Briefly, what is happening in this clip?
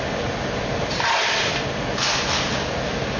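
Ice cubes clattering in several short bursts as they are scooped into a cup and tipped into a blender jar, over a steady background hiss.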